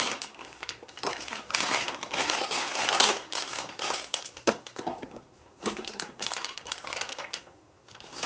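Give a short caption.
Thin plastic bag crinkling and rustling in irregular bursts as it is pulled off a boxed battery backup unit by hand.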